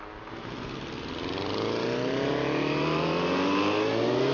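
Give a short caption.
Tuned cars, among them a VW Golf hatchback and a Ford Focus RS, accelerating hard one after another. Each engine revs up through the gears in rising sweeps, with short sharp cracks at several of the gear changes.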